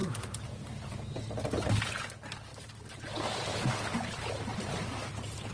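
Water sloshing and trickling as someone moves through a shallow, weedy canal, with a sharp knock about one and a half seconds in and a smaller one about three and a half seconds in.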